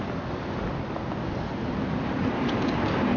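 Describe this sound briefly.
Outdoor street ambience: a steady hiss of road traffic with the faint hum of passing vehicles.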